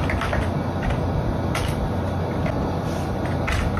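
A few scattered keystrokes on a computer keyboard, with a quick group of clicks near the end, over a steady low hum.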